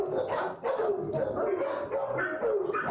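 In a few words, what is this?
dog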